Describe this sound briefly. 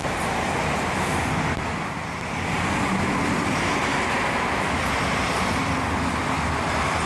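Steady outdoor road-traffic noise, with a few brief clicks.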